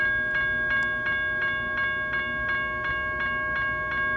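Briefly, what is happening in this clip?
Railroad grade-crossing bell dinging steadily and rapidly while a CSX freight locomotive approaches.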